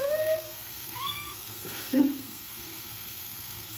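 A young woman's short, high-pitched nervous squeals, followed by a louder laugh-like burst about two seconds in, over a steady hiss.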